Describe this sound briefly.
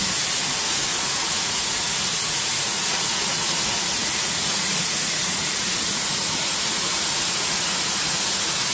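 High-pressure water jet hissing steadily as it sprays the coil fins of a split air conditioner's indoor unit during a wash.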